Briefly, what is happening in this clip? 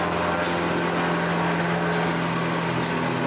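A steady low hum made of several held tones, with a few faint sharp clicks now and then.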